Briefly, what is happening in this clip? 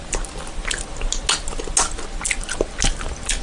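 Close-miked chewing and biting of bibimbap, with a metal spoon clicking and scraping against a stainless steel bowl many times as the rice is mixed and scooped.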